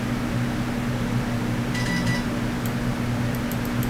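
Steady low hum of a computer fan and room noise picked up by a desk microphone, with a few faint clicks from a mouse near the end.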